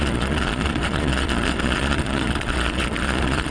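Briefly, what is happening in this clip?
Steady wind rush buffeting the microphone of a camera riding fast down a mountain road, mixed with road rumble.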